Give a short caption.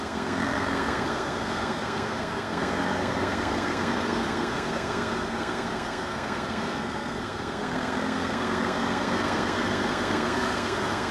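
CCM 644 R30 supermoto's single-cylinder four-stroke engine pulling at road speed. Its note rises and eases as the throttle changes, over a steady rush of wind and tyre noise.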